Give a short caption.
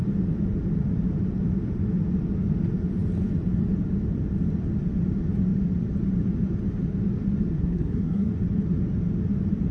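Steady low rumble of a Boeing 787-9's engines and rushing airflow, heard inside the passenger cabin in flight.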